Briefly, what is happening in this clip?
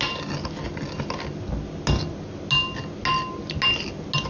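Metal spoon clinking against a glass mixing bowl while stirring a thin sauce: about a dozen irregular strikes, each leaving a short glassy ring.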